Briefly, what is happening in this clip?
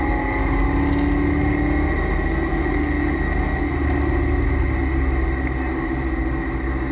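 Cabin sound of a C5 Corvette Z06's LS6 V8 under hard track driving, its revs rising and falling through the gears. Over it runs a steady high whine that the owner puts down to the noisy transmission and differential coolers.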